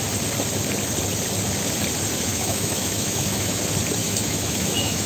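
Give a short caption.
Steady harbour-side background noise: an even hiss with a faint low hum underneath, with no single event standing out.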